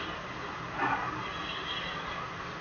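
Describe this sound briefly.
Steady background hiss of a quiet room and microphone.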